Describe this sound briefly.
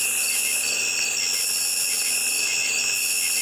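Night chorus of crickets and other insects: several steady high trills at different pitches.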